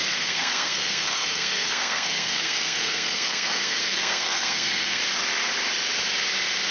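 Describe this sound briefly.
Belt grinder running with a steel knife blade pressed against the abrasive belt, a steady grinding hiss as the bevels are rough-ground.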